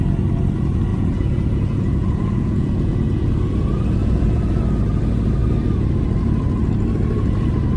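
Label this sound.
motorcycle engine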